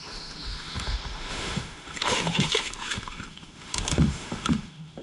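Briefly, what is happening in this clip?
Scattered knocks and rustles on a bass boat's deck as a landed largemouth bass is handled, ending with a short grunt that falls in pitch.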